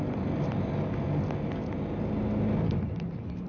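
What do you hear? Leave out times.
Cabin noise inside a 1996 Hino RG197K diesel bus under way.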